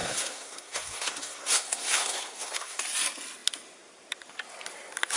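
Scattered rustling and crackling with a few light knocks, and a low thump at the very start: movement and handling noise from someone shifting about on a leaf-strewn rocky floor.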